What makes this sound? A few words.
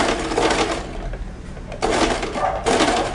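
sewing machine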